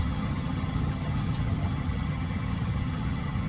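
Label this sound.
gunshot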